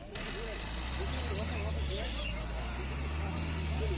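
A motor vehicle's engine running close by: a low, steady drone that starts suddenly about a third of a second in, with people talking in the background.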